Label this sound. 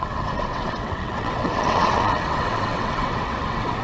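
ocean waves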